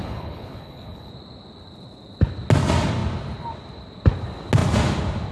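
Aerial firework shells bursting overhead: two loud booms, each with a sharp crack just before it and a long rumbling tail, while the rumble of an earlier burst dies away at the start.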